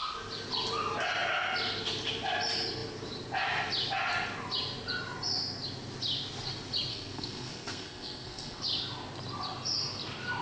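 Dogs in a stray-dog shelter barking and yipping over and over, short high calls about one or two a second, with a few fuller barks among them.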